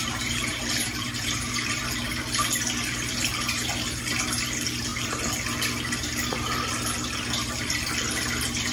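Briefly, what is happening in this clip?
Aquarium water trickling and dripping steadily, with a faint steady hum beneath it.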